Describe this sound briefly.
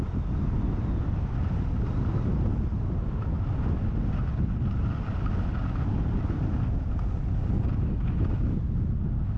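Wind rushing over a GoPro Hero 8's microphone and skis sliding on groomed snow during a fast ski run.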